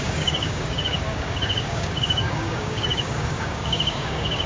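An insect chirping: short chirps of a few quick pulses, repeated about twice a second, over a low steady background rumble.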